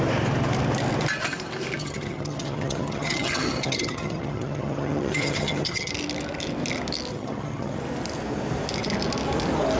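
Aerosol spray-paint cans hissing in short bursts, several times, with clinks of the cans being handled.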